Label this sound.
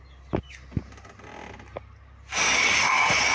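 spray can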